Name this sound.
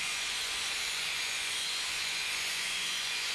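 angle grinder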